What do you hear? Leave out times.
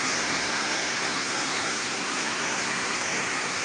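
Waterfall pouring steadily into a rock pool: a continuous, even rush of falling water.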